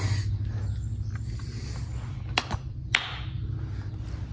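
Two sharp hand claps about half a second apart, some two and a half seconds in: the kashiwade claps of Shinto prayer at a shrine. A faint low hum runs underneath.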